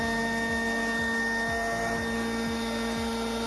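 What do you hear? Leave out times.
CarveWright RAVEN CNC router's spindle running with a steady whine as its bit cuts into a wooden board.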